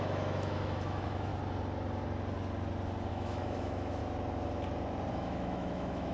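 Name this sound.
chainsaw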